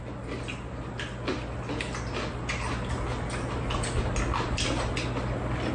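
People chewing pieces of peeled giant Korean melon (chamoe), with small, irregular wet crunches and mouth clicks, over a steady low hum.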